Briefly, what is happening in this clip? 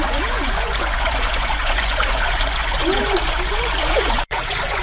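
Shallow stream running over stones: a steady rush of water with small gurgles.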